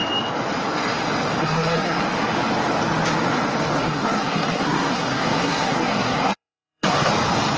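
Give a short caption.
Steady road traffic noise from vehicles on wet pavement.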